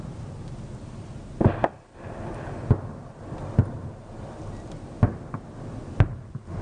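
Aerial fireworks shells bursting: about seven sharp bangs at irregular intervals, with a quick double bang about one and a half seconds in, over a low steady rumble.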